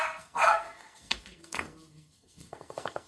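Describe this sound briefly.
A woman's coughing fit.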